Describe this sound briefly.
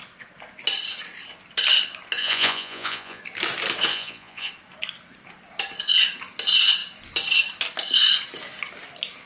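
Metal spoon scraping across a ceramic dinner plate, a string of short scrapes at uneven intervals as the last crumbs of pie and melted ice cream are gathered up.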